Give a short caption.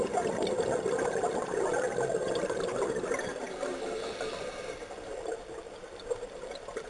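Scuba regulator exhaust bubbles gurgling and rushing past the underwater camera housing.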